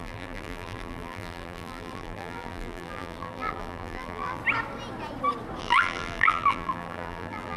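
Pedestrian street ambience with a murmur of voices, and a small dog yapping from about three and a half seconds in: a string of short, high-pitched yelps, loudest in a quick cluster near the end.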